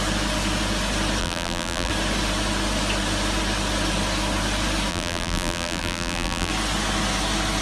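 Steady low hum of running machinery or electrical equipment, even in level with no change.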